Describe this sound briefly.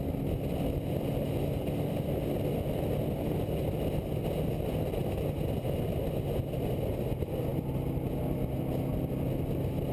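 A Mighty Truck race truck's engine running hard at racing speed, picked up by the truck's own onboard camera. A loud, steady drone with a heavy low rumble, its pitch shifting slightly through the laps.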